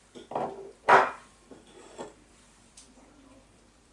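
A few short, light clinks and knocks of kitchen utensils on a ceramic bowl while the pasta is being garnished; the loudest comes about a second in.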